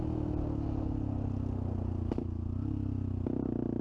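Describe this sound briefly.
Benelli TNT 125's single-cylinder four-stroke engine running through an aftermarket Werx decat exhaust with a dB killer, with wind rush early on. It holds steady cruising revs.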